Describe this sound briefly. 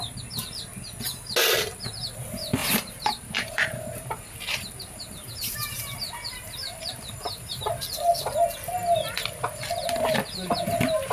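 Chickens clucking in long runs of short repeated calls, with small birds chirping now and then.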